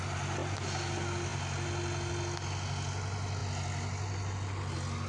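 Heavy diesel engine of earthmoving machinery running steadily at low, even revs, with a short higher whine twice in the first half.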